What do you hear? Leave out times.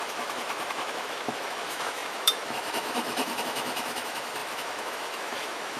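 Wooden graphite pencil scratching on paper as it draws and shades, as faint, continuous strokes.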